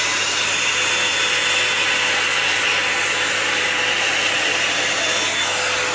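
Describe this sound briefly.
Toni & Guy volumiser hot-air brush running steadily as it blow-dries long hair.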